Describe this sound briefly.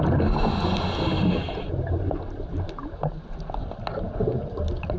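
Scuba diver breathing through a regulator underwater.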